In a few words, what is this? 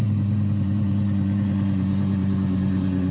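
car engine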